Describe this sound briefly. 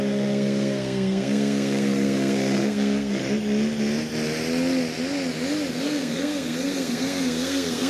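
Pro Stock Diesel pulling truck's diesel engine running flat out under load while it drags a weight-transfer sled.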